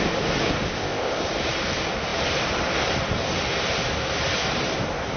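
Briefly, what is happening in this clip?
Sounder commuter train's bilevel coaches rolling past and moving away: a steady rumble of wheels on rail.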